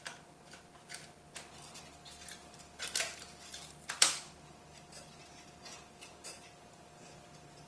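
Small clicks and rattles of a PCIe riser card being handled and fitted onto a graphics card, with one sharp click about four seconds in, over a faint steady hum.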